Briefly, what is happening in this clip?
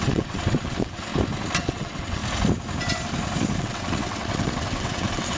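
Engine of a geotechnical drilling rig on a river pontoon running steadily.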